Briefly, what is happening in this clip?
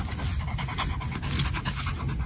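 Small Chihuahua–Yorkshire terrier–miniature dachshund mix dog panting close up, in a long run of quick short breaths over a low steady rumble.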